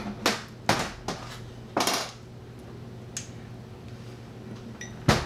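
Cucumbers being pushed and crammed into a glass jar, with knocks and clinks against the glass. There are a few in the first two seconds, then a quieter stretch, then another knock about five seconds in.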